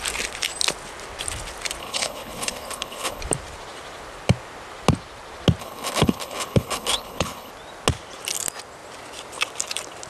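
Small hand axe chopping and splitting a small log on a wooden chopping block. Light scraping and taps at first, then about seven sharp chops roughly two-thirds of a second apart from about four and a half seconds in, then a few lighter taps near the end.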